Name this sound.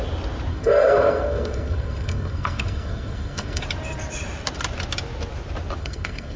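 busbars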